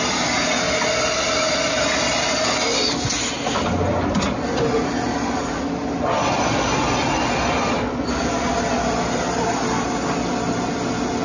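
1997 Mazak VTC-30C CNC mill running under power: a steady machine noise with a few held tones. A few short clicks and clunks come about two and a half to four seconds in, and a brief swell about five and a half seconds in.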